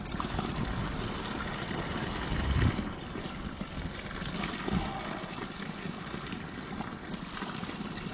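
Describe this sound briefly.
Spring water pouring in a thin stream from a metal pipe spout and splattering on the stones below, over a steady rushing noise.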